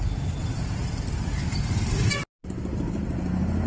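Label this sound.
street traffic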